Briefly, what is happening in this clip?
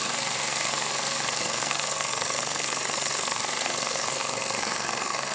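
Vacuum compression packing machine at work, with its pump and the twin-head air compressor feeding it running steadily.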